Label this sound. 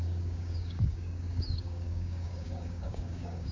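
birds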